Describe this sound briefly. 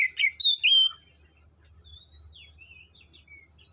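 Oriental magpie-robin singing.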